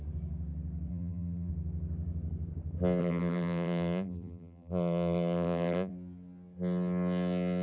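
Cruise ship horns: a deep horn sounds one long blast of about four seconds, and near its end a higher horn gives three short blasts about a second apart. A long blast followed by three short ones is the usual signal of a ship leaving its berth and going astern.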